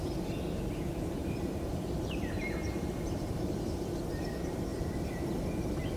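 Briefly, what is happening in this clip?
Outdoor morning ambience.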